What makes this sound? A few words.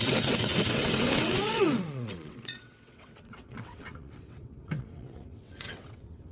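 impact wrench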